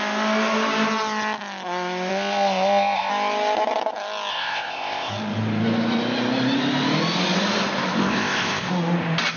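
Rally car engines at full throttle. A Mk1 Volkswagen Golf revs hard, and its pitch climbs and drops twice as it shifts up through the gears. About five seconds in, the sound cuts to a second car whose engine note climbs steadily.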